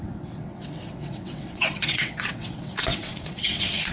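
Metal garlic press crushing garlic cloves: a few short clicks and squelches as the handles close and the pulp is forced through, starting about two seconds in.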